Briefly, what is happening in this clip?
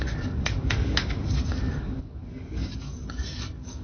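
Articulated plastic leg parts of an Acid Rain Marine Waterstrider toy mech clicking and rubbing as they are handled and posed.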